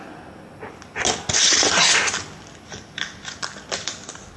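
Thin clear plastic slime tub being handled: a loud crinkling rustle about a second in that lasts about a second, then a string of small clicks and crackles.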